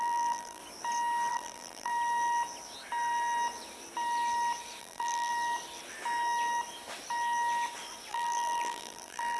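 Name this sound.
crossing alarm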